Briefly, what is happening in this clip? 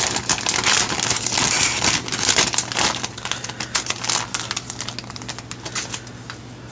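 Clear plastic bag being torn open by hand, crinkling and tearing.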